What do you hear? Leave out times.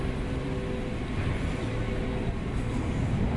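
City street traffic: vehicle engines running, a steady low rumble.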